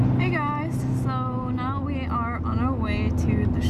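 Steady low drone of a car's engine and road noise inside the moving cabin, under a young woman talking.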